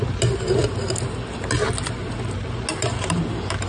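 Scattered sharp clicks and ticks, about seven of them, the loudest about one and a half seconds in and several close together near the end, over a steady low hum.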